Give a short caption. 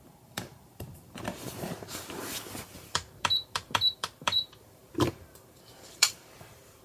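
Handling sounds while a humidifier is set up and its cable plugged into a car's power socket: scattered clicks, knocks and rustling.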